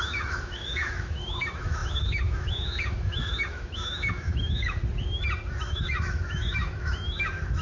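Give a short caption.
Golden eagle calling.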